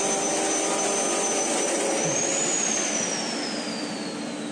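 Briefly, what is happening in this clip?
Loud mechanical rushing noise with a thin high-pitched whine, from a fast-spinning machine.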